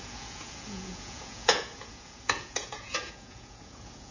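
Onions, garlic, ginger and chopped tomatoes sizzling in a stainless steel pot as a metal spoon stirs them. The spoon knocks sharply against the pot four times, the loudest just under two seconds in.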